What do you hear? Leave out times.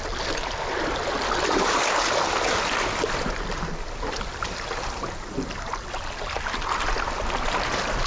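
Small waves lapping and sloshing against shoreline rocks, swelling louder now and then.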